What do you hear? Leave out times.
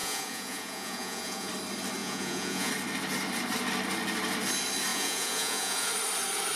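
Record Power BS350S 14-inch bandsaw cutting through a wooden board fed by hand along the fence, the blade's rasp over the steady running of the motor.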